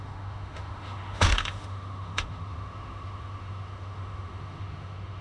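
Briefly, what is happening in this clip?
Small solar-powered exhaust fan running.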